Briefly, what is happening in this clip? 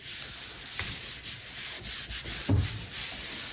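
Hands rubbing a sheet of patterned scrapbook paper onto cardstock to smooth it down.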